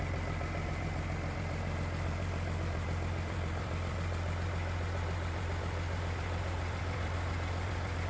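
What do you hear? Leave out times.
Mercedes-Benz LS-1929 truck's OM 355/6 six-cylinder turbodiesel idling steadily with a deep rumble.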